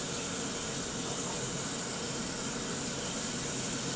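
Restaurant kitchen's gas wok burners and overhead extractor hood running with a steady, even rushing noise and a low hum.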